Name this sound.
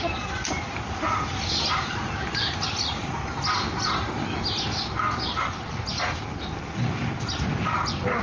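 birds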